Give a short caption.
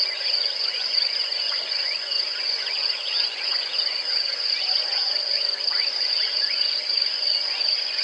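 Evening insect chorus: a steady, high-pitched cricket trill that pulses slightly, over a dense layer of short overlapping chirps.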